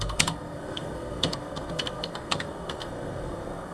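Typing on a computer keyboard: faint, irregular key clicks, a handful at a time with short pauses between.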